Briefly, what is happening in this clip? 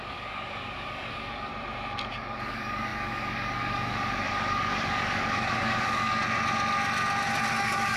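Diesel locomotives hauling a loaded coal train run past with a deep engine hum.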